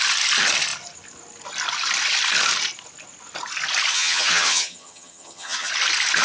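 Hydraulic ram pump (type 1.4) cycling: water gushes from the open waste valve for about a second, then the valve slams shut with a sharp knock of water hammer. It repeats four times, about once every two seconds.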